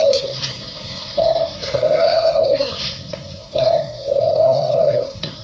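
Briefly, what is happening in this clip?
A dove cooing over and over.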